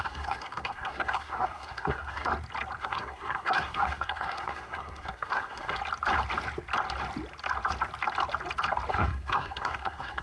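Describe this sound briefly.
Water splashing and lapping against the hull of a small sailing dinghy under way, an irregular patter of small slaps, with gusts of wind rumbling on the microphone now and then.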